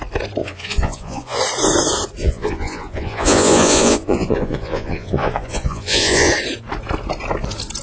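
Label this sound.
noodle slurping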